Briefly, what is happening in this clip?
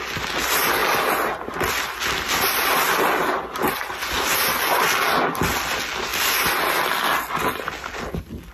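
A sponge full of paste and thick suds being squeezed by gloved hands in rinse water.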